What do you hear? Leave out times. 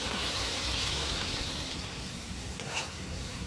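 Pork intestines (chicharon bulaklak) cooking in a wok.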